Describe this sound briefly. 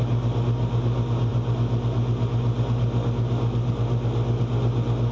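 Air-conditioner condensing unit running with a steady hum from its compressor and condenser fan while it is being charged with refrigerant.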